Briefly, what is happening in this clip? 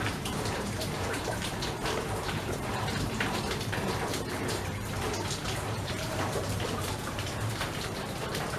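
Steady rain pattering, a dense crackle of many small drops.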